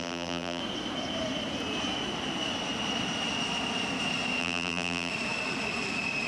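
Fairchild Republic A-10 Thunderbolt II's two General Electric TF34 turbofan engines passing overhead: a loud, high whine that slowly falls in pitch over a steady rushing engine noise.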